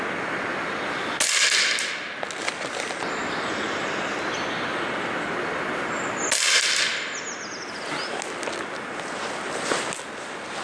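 Hatsan AT44-10 .22 PCP air rifle fired twice, about five seconds apart, each shot a sharp crack with a short fading tail. A few fainter clicks follow later on.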